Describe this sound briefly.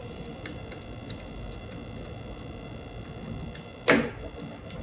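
Screwdriver and hand work on a Dyson V8 vacuum's plastic housing during disassembly: light handling noise.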